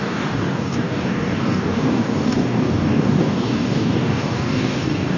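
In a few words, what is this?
ambient noise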